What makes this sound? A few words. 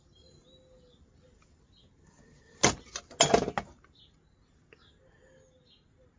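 scrap parts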